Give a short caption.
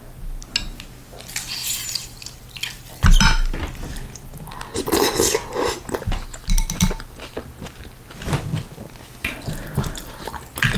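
Close-up eating sounds from crab legs: shells cracking and being pulled apart, and wet chewing of crab meat. These come as irregular clicks and crunches.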